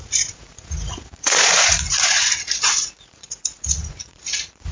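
Rustling and light handling noises as reeds and grass are brushed while a bamboo hook-rod is set in the bank, with a louder brushing rustle about one and a half seconds in and a few dull low thumps.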